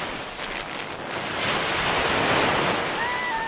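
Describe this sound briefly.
Ocean surf washing onto a beach.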